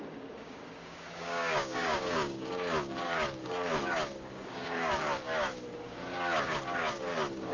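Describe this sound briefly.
NASCAR Cup cars' V8 engines racing past in a pack.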